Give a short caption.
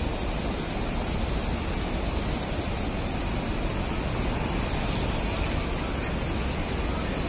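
Muddy floodwater of a mountain stream in spate after heavy monsoon rain, rushing past in a steady, even roar of water noise.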